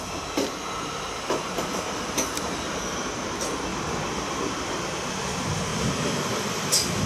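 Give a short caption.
Siemens Desiro electric multiple unit running past as it pulls out of the station.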